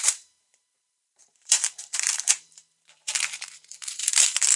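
Small clear plastic packets of diamond-painting drills crinkling as they are handled, in several short bursts, the loudest near the end.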